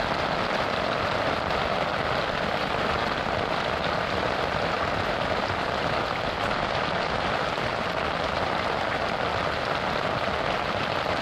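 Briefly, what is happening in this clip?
Steady rain falling on a river's surface, an even wash of patter with no breaks or single drops standing out.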